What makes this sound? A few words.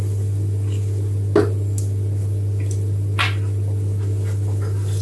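water tap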